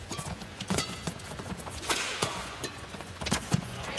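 Badminton rally: racket strings hitting the shuttlecock several times in an uneven rhythm, with players' footsteps on the court. The sharpest hit comes near the end.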